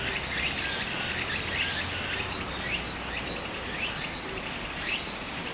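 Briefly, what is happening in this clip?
Shallow stream trickling over a sandy bed, with cicadas calling at a steady level throughout.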